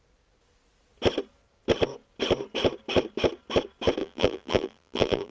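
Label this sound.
airsoft gun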